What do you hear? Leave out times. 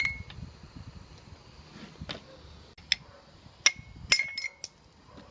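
Hammer tapping a metal drift to knock the inner wheel-bearing races out of a 2006 Nissan Micra's rear brake drum hub: irregular metallic taps and clinks, some with a short ring.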